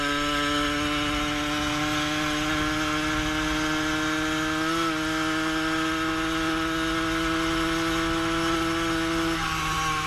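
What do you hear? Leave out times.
Motor of a motorized bicycle running under way. Its pitch climbs slowly as it picks up speed.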